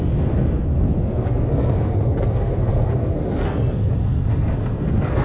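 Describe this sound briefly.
Wind buffeting the microphone of an action camera worn by a downhill skier, a steady low rumble, with the hiss of skis sliding over packed snow rising and falling through the turns.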